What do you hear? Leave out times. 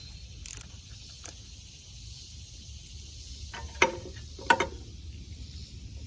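Hand ratchet wrench clicking as bolts on a tractor's sheet-metal panel are turned, with scattered small metal clicks and a few sharper metal knocks.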